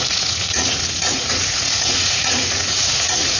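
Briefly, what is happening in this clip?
Potato, green plantain and tomato pieces sizzling in hot oil in a kadai, stirred with a metal spatula that scrapes and clicks against the pan again and again over a steady frying hiss.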